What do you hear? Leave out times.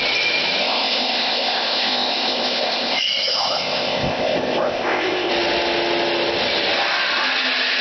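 LPG-fired flour-coating peanut roaster running with its rows of gas burners lit: a steady rushing noise of the flames and machinery.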